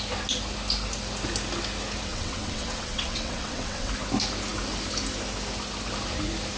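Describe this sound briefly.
Vegetable samosas deep-frying in hot oil in a wok.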